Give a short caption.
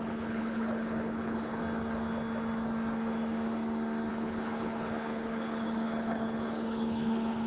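Motoyama electric high-pressure washer running at full pressure: a steady hum from its motor and pump, with the hiss of the water jet spraying onto a scooter.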